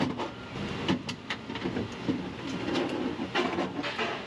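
Metal window regulator knocking and rattling against the inside of a car door shell as it is turned and worked into place: a quick, uneven run of clanks and scrapes.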